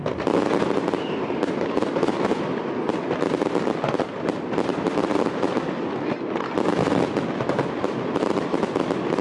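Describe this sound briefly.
Fireworks display: a dense, unbroken run of bangs and crackles from shells bursting overhead. There are two short lulls late on.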